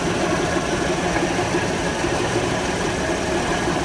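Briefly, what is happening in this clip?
1966 Ford Mustang's inline-six engine idling steadily.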